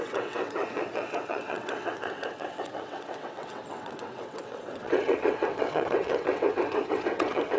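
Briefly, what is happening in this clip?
LGB Mallet model steam locomotive running on garden-railway track.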